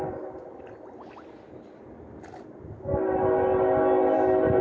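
A horn sounds two long, steady blasts. The first fades out just after the start, and the second begins about three seconds in and carries on past the end. There is a brief click in between.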